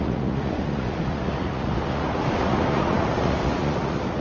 Waves, Rolling stones
Zoom H2n MS+XY